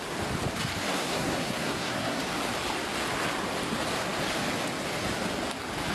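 Steady rushing noise of wind and surf, with wind buffeting the microphone.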